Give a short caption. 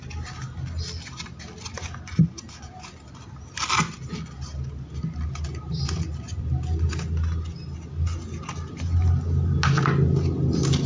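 Cardstock paper rustling and scraping as printed papercraft pieces are handled and pressed together, with scattered small clicks and taps. A faint steady hum runs underneath.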